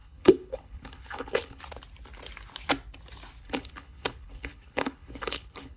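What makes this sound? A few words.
slime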